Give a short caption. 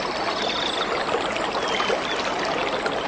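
Running water of a stream, a steady trickling flow.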